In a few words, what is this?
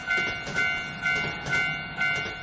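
crossing bell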